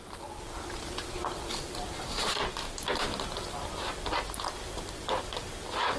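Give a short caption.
STAHLS heat transfer vinyl being weeded by hand: irregular crackles, ticks and scrapes as a hook tool picks at the cut vinyl and the excess is peeled off its plastic carrier sheet.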